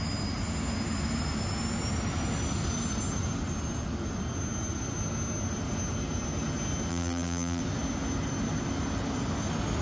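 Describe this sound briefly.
Jet dragster turbine engines running at the starting line: a steady loud rumble with high whistling whines.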